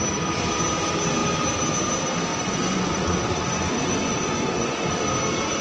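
Steady rushing background noise of a large exhibition hall, with a thin, steady high tone running through it.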